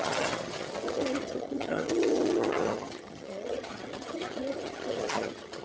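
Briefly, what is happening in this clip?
A flock of domestic roller pigeons cooing together in a small enclosed loft, a continuous overlapping murmur of calls. A few short bursts of rustling break through it.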